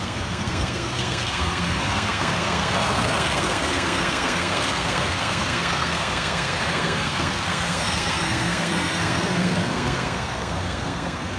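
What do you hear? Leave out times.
Model trains running past on the layout track: a Bachmann Class 92 with container wagons and a Jouef Eurostar set.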